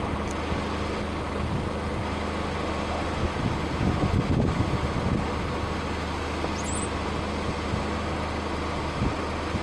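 Brown-headed cowbirds giving thin, high whistles: a brief one near the start and a rising, wavering squeak about six and a half seconds in, over a steady low background rumble. A few louder low thumps come in the middle.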